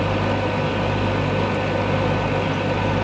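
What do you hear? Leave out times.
Aquarium pump running with a steady, unchanging low hum.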